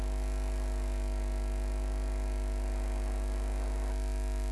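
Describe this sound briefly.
A steady low hum with a stack of even overtones, unchanging throughout.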